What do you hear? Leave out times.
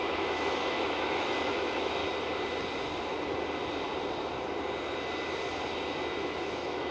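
Airbus A320neo airliner on the apron with its jet engines running at idle: a steady rushing noise with a high whine held throughout.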